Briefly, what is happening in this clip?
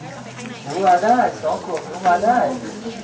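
Speech: a woman talking close by, with other people's voices around her.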